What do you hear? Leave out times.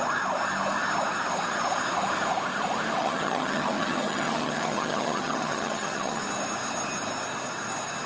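Fire engine siren on a Magirus Snorkel hydraulic platform sounding a rapid, even yelp as the truck turns out on an emergency call.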